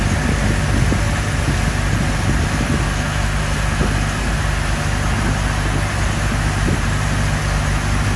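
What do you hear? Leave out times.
A boat's engine running steadily under way, with wind and water noise over it.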